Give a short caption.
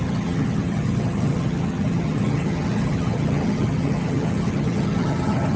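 Boat engine running steadily, heard from on board: a low, even drone that does not change.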